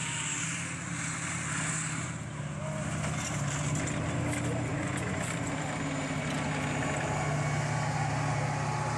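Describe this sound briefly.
T-72 tank's V12 diesel engine running loud and steady under load as the tank drives over soft ground, with clanking and crunching as it runs over and pushes a wrecked car body.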